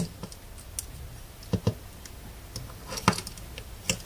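Small sharp plastic clicks and taps as fingers handle the opened Sony AS300 action camera's plastic frame and circuit board, a handful scattered through, the loudest just after the start and a little past three seconds in.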